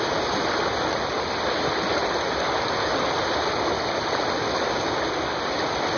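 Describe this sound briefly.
Rapids on the Milwaukee River: fast water rushing in a steady, even hiss, with no breaks or changes.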